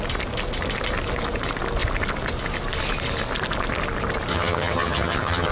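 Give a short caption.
Rice stew simmering and bubbling in a steel plow-disc pan over a propane burner.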